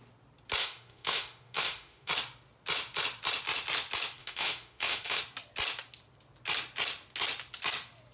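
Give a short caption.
Umarex Steel Force CO2 BB gun firing steel BBs.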